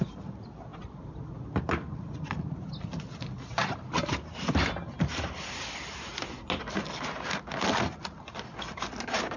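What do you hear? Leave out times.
A cardboard box being slit open with a folding knife and unpacked: irregular knocks, clacks and scrapes of cardboard and the packed parts being handled.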